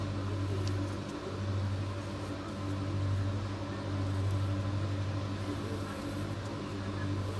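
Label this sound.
hum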